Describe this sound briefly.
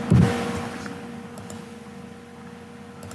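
Computer mouse clicks and knocks on the desk, heard close to the microphone.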